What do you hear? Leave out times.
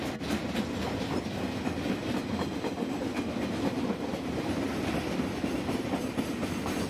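Freight train of empty log wagons rolling past at close range: a steady loud rumble of steel wheels on the rails with a clickety-clack over the rail joints.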